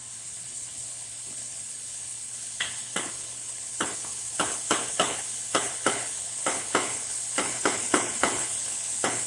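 Diced steak sizzling steadily in a frying pan. From about two and a half seconds in, a run of sharp clicks, two or three a second, as the red cap of a seasoning bottle is twisted.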